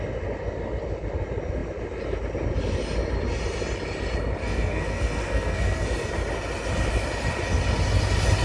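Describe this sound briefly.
Diesel locomotive hauling a short passenger train past, its engine rumble and wheel noise growing louder as it approaches and staying loud as it passes.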